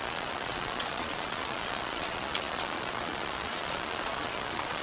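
Steady rain, an even hiss with a few faint drop ticks.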